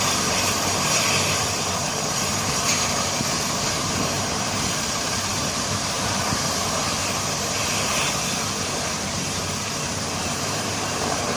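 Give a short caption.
Rescue helicopter running on the ground, a steady turbine whine and rotor noise that hold level throughout.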